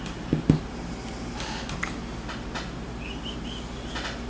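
Two short knocks about half a second in, then faint clicks and rustling of small RC car parts and tools being handled on a wooden table.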